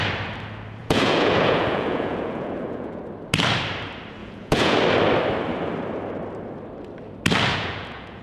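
Epic Fireworks King KaBoom 19-shot 500-gram consumer firework cake firing its shots one at a time. There are six sharp bangs, spaced one to three seconds apart, and each trails off in a long, slowly fading rumble.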